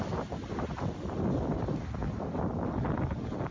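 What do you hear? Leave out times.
Geyser erupting.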